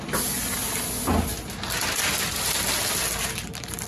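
Clear plastic liner being pulled out from under a sign's applied sheeting, rustling and crinkling, with one sharp thump about a second in.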